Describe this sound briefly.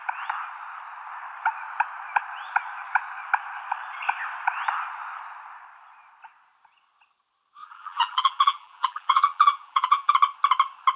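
Frogs croaking.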